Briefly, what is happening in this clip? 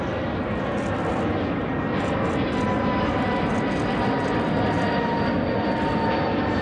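Embraer E195-E2 airliner flying past overhead, its Pratt & Whitney PW1900G geared turbofans making a steady loud rushing noise with faint whining tones that slowly drop in pitch.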